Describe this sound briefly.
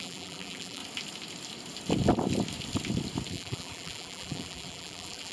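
Heavy rain pouring down and splashing into standing water on flooded ground, a dense steady hiss. A few dull low thumps stand out at several points.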